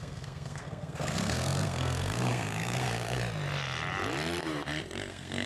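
Motocross dirt bike engine revving hard as it rides the track. It grows louder about a second in, and its pitch rises and falls repeatedly with the throttle.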